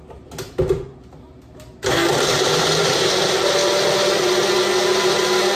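A few knocks as the personal blender's cup is fitted onto its base, then, about two seconds in, the blender motor starts and runs steadily at full speed, blending frozen strawberries and pineapple.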